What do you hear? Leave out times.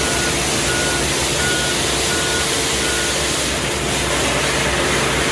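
Compact street sweeper running, its engine and hydraulics humming steadily while the rotating side brush scrubs the paving stones. A machine warning beeper sounds as a quick series of high pips that stops and starts several times.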